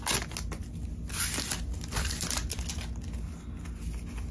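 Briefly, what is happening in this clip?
Trading card booster pack wrapper crinkling and being torn open: irregular rustles.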